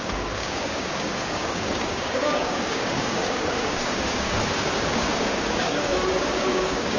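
Steady splashing and churning of water from water polo players swimming and contesting the ball, with faint shouting voices.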